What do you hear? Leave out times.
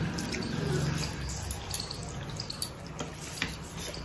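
Close-miked eating sounds: wet squishing and many small irregular clicks of fingers mixing rice with fish curry on plastic plates.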